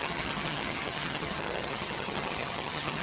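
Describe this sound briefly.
Koki container flatcars of a freight train rolling past close by, their wheels running over the rails in a dense, steady clatter.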